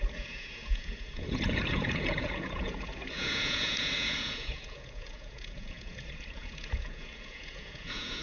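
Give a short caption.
Scuba diver breathing through a regulator underwater.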